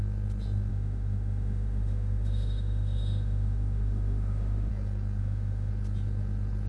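Steady low hum and rumble on the audio line, unchanging throughout, with faint steady tones above it and no speech.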